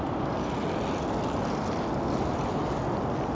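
Steady, low-pitched outdoor background noise with no distinct events.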